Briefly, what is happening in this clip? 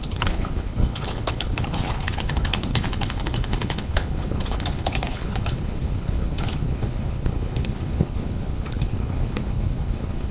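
Typing on a computer keyboard in short bursts of quick keystrokes, with scattered single clicks in between, over a steady low hum.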